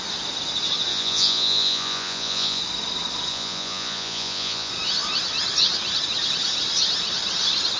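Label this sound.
insect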